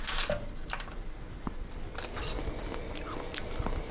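Pat of butter melting in a hot nonstick skillet, faint scattered crackling as a silicone spatula pushes it around the pan: the butter just starting to sizzle. A paper butter wrapper rustles briefly near the start.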